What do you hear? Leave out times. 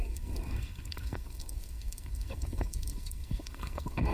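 Underwater sound picked up by a diver's camera: a steady low rumble of water with scattered faint clicks.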